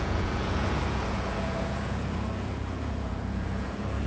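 A saloon car towing a caravan drives past close by: a steady low engine rumble with tyre noise on the tarmac.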